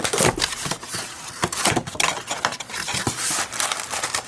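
Plastic shrink wrap crinkling and tearing as it is peeled off a trading card box, in irregular crackles and sharp clicks.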